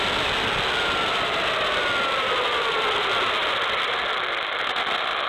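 Onboard sound of an RC car running on a Novak HV Pro 5.5 brushless motor: a loud, dense rushing noise of tyres and chassis vibration with a motor whine that falls in pitch as the car slows. It cuts off suddenly at the end as the car comes to a stop.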